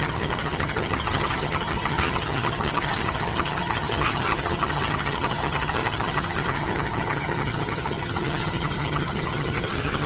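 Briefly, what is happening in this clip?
A 12 hp single-cylinder stationary diesel engine running steadily with a regular knocking beat as it belt-drives a piston pressure-washer pump.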